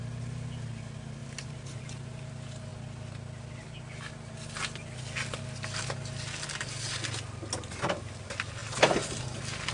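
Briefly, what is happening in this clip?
A vehicle engine idling with a low steady hum.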